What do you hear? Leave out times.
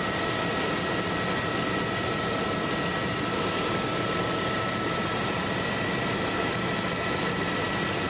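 Helicopter in steady flight, heard from inside the cabin: constant loud engine and rotor noise with several steady high-pitched whining tones running through it.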